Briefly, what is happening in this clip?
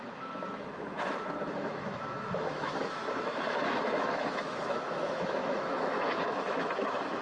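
Diesel engines of a wheel loader and dump trucks running, with a reversing alarm beeping over them.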